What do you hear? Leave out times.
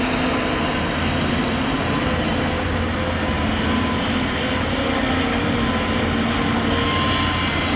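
Volvo EC250DL excavator's diesel engine running steadily under load as the hydraulics work the boom and bucket through the soil.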